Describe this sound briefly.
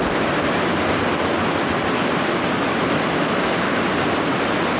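River water rushing over a rocky bed.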